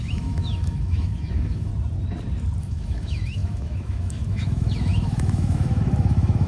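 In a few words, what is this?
engine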